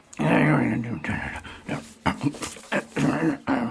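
A man's wordless vocal sounds in several bursts, pitch sliding up and down, with a few sharp mouth clicks between them.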